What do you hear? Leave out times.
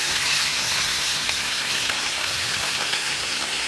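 Chunks of elk meat sizzling in a steel pot over a small wood-burning box stove, with metal tongs clicking and scraping as they are stirred.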